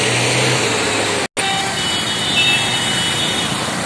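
Busy street traffic: a steady mix of car and motorbike engines with a low engine hum in the first second. The sound cuts out for an instant about one and a half seconds in.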